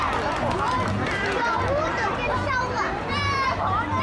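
Many children's voices chattering and calling out at once, with one long high call shortly before the end.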